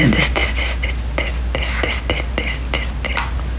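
A young woman speaking softly under her breath, mostly whispered, with a short voiced sound dropping in pitch about a third of half a second in. A steady low hum lies underneath.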